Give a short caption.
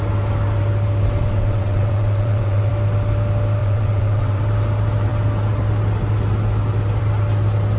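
Truck engine running with heavy road rumble, its pitch rising as it pulls away.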